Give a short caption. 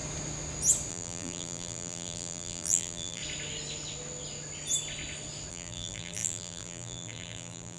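Tropical forest ambience.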